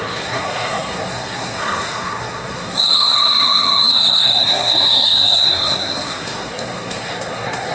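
Referees' whistles blown in several long blasts from about two and a half seconds in, lasting about three seconds: the signal that the roller derby jam is over. Low hall background with faint taps of skates on the floor.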